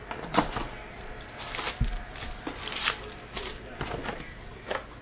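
Cardboard trading-card box being opened and its foil-wrapped packs pulled out and set down in stacks: a run of crisp crinkles and clacks about once a second, with a dull thump about two seconds in.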